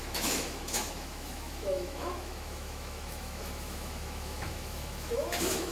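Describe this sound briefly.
Shopping-mall ambience by a bank of lifts.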